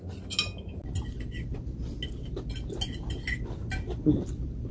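Scattered light clinks and taps of cutlery against plates and serving dishes.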